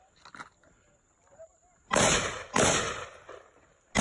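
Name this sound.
gunshot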